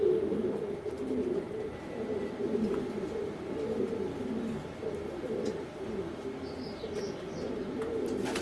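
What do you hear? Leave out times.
Several domestic pigeons in a loft cooing continuously, their overlapping low coos filling the air, with a few brief high chirps.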